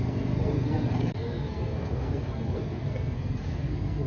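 Street ambience: a vehicle engine running steadily under the indistinct talk of a crowd of bystanders. The sound drops out for an instant about a second in.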